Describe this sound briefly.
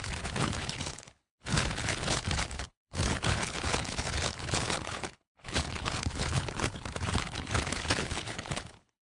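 Paper bag being handled.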